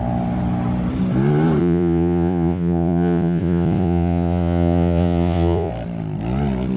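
Small four-stroke pit bike engine revving up and dropping back again and again as it is ridden down a dirt trail. It comes close about five and a half seconds in, with a quick pitch swing as it passes, then revs on.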